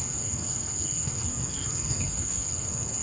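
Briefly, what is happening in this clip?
Steady high-pitched insect drone.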